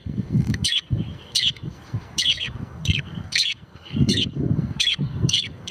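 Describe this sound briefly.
Budgerigars chirping outdoors.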